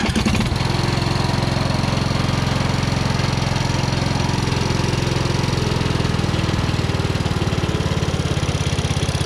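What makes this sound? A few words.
lawn tractor engine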